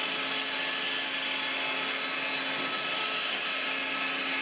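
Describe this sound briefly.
Sawmill machinery running: a Cooper short-log overhead sawing line with a steady motor hum under a loud rushing noise that eases and returns a few times.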